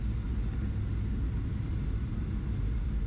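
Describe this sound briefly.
Boeing 737-800 jet engines and airflow heard from inside the passenger cabin as a steady, loud low rumble.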